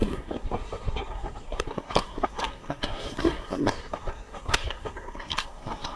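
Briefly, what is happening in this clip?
Close-miked eating: biting and chewing of malatang hot pot food dipped in sesame sauce, a dense, unbroken run of small mouth clicks and smacks.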